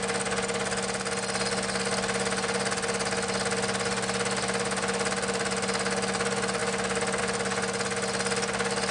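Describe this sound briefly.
Film projector running: a steady motor hum and mechanical whir that holds at an even level throughout.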